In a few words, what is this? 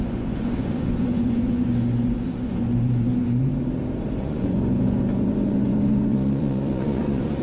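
car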